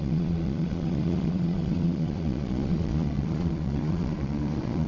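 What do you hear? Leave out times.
Cabin noise of a Boeing 737-800 on landing: steady rumble of its CFM56 jet engines and rushing air.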